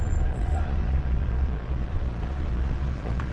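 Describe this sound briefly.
Steady low rumble of a car driving slowly along a city street: road and engine noise.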